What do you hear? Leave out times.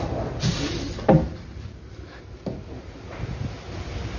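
Heavy timber logs knocking and scraping against each other and a wooden pole as they are shifted and stacked by hand: a series of sharp wooden knocks.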